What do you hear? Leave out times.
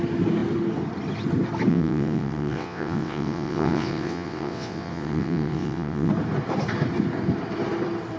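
Water sloshing and splashing around a surfski and its paddle blade, with small scattered splashes, over wind on the microphone. A faint steady hum comes and goes in the background.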